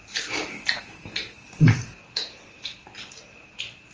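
A small child chewing a crunchy snack stick: faint, irregular crunching clicks, with one slightly louder, duller thud about two seconds in.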